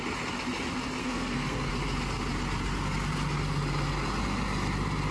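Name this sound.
truck engine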